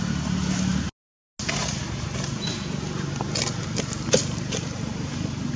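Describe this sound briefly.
A motor engine running steadily off to one side.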